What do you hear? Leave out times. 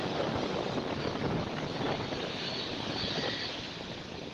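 Sea surf breaking on a pebble beach, the rush of foaming water over the shingle fading slowly as the wave washes back.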